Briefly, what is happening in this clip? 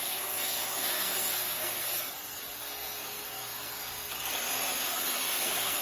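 Electric belt grinder running, its abrasive belt sanding a wooden axe handle. The grinding hiss swells in spells as the wood is pressed to the belt and drops back as it is eased off, over a steady motor hum.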